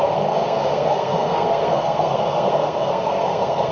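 Steady noise of a fan-assisted Boilex Ultraclean 1 stove running with its fan at maximum, methyl ester fuel blocks burning at full power under a large pot of water at the point of boiling.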